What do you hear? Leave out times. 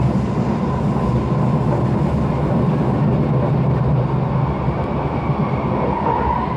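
Inside an SMRT C151 metro train car running at speed: steady wheel-on-rail rumble with a faint steady hum above it.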